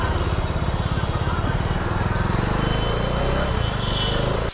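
Kawasaki Z H2 SE's supercharged inline-four running at low revs in slow city traffic, a steady low pulsing. It cuts off abruptly near the end, leaving a low hiss.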